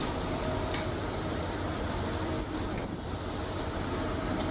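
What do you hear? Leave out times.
Steady drone of a trawler's engine and deck machinery, mixed with the wet rush of a large catch of fish pouring from the net into the hopper.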